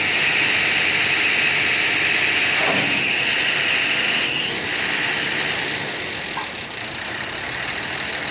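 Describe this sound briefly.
Diesel engine of an Escorts TRX 2319 pick-and-carry crane running steadily.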